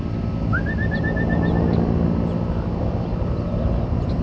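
A small bird's short trill about a second in: one rising note, then a quick run of about eight even notes. Under it is a steady low outdoor rumble.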